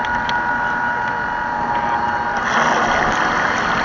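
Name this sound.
model boat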